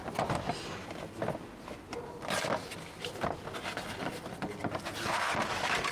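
Cardboard box of a new cabin air filter being handled and opened by hand: a string of light knocks and clicks, and a longer rustling scrape near the end.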